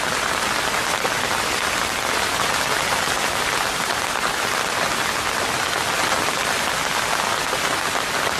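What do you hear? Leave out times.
Steady, heavy rain falling on a surface, a dense hiss of countless small drop impacts that holds even throughout.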